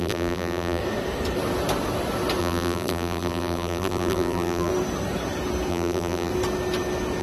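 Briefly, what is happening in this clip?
HDPE double-wall corrugated pipe extrusion line running: a steady machine drone with a constant mid-pitched hum and a few light ticks.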